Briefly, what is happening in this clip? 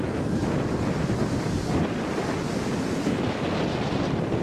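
Gusty wind buffeting the camera microphone: a loud, steady rumbling noise that covers the field sounds.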